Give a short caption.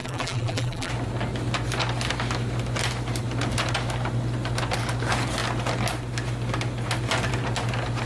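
Roll of wrapping paper crinkling and crackling with many small ticks as it is slit with a small retractable-blade package opener and pulled apart by hand.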